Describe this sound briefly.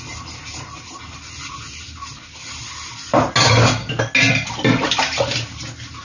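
Dishes and cutlery clattering and clinking as they are washed by hand. The clatter comes in two bouts.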